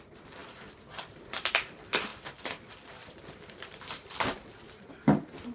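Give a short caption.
Clear plastic bag crinkling and rustling in irregular bursts as it is pulled off a laptop and crumpled by hand.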